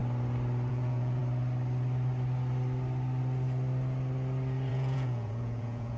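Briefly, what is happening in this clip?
Straight-piped 2011 Infiniti M37x's 3.7-litre V6 (catless downpipes, no muffler or resonator), heard from inside the cabin while driving: a loud, steady exhaust note.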